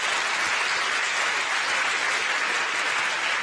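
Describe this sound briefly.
Large audience applauding steadily.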